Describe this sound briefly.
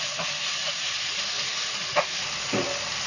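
Meat, tomato and onion sizzling steadily in a nonstick frying pan.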